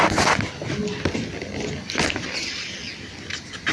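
Brief rustling scrape as a hand moves close by, in the first half second, followed by a few faint scattered clicks and taps.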